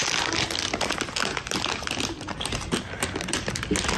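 Foil toy packet crinkling and crackling as it is pulled open by hand, loudest in the first half second.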